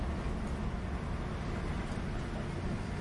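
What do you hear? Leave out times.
Steady low rumble inside a coach at speed on a rain-soaked road: the bus's engine and tyres on the wet surface.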